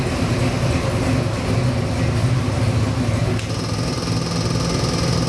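Carbureted Ford 351 Windsor-based 408 cubic-inch stroker small-block V8 running steadily at idle on an engine test stand, just after being started. A high steady whine joins about three and a half seconds in.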